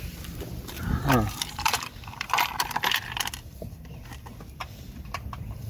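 Several sharp clicks and clinks of a flathead screwdriver against the bare metal floor of a car, the loudest about two and a half seconds in, then a few faint ticks.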